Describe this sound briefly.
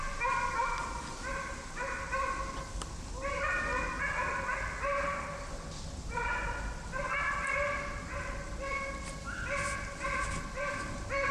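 Deer hounds barking and baying in quick runs of calls, sometimes overlapping, with short gaps between runs: the pack giving voice as it trails a deer on the drive. A steady low rumble lies underneath.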